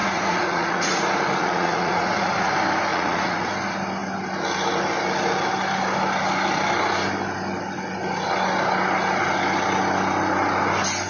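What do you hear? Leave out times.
Railway track tamping machine working: its diesel engine runs with a steady hum under a loud hiss of machinery.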